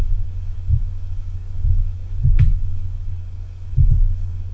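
Steady low hum with a few soft thumps and faint clicks, two of them quick pairs about two and a half and four seconds in.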